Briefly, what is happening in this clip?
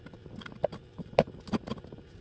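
Curved 5.11 Talon knife blade slicing a green bell pepper into strips, the edge knocking irregularly against a bamboo cutting board in sharp taps.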